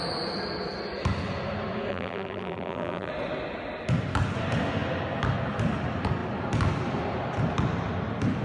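Basketballs bouncing on a sports-hall court floor as sharp separate thuds: a few single bounces early on, then frequent, irregular bounces, several a second, from about halfway in.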